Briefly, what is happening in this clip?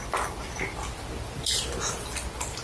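Shih Tzu eating dry kibble from a ceramic bowl.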